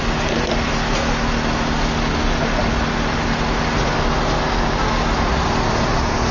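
Steady street background noise of passing traffic, with a low steady hum underneath and a few light clicks in the first second or so.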